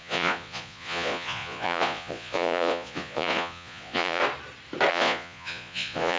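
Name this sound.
trowel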